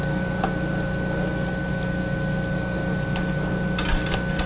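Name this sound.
electrical hum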